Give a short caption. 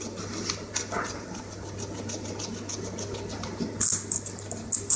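A rabbit crunching a carrot, in several short, crisp bursts of quick bites and chewing.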